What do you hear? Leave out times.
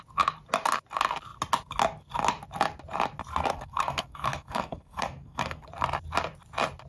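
Dry, brittle white dessert being bitten and chewed.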